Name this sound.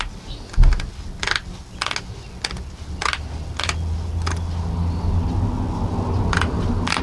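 ratchet wrench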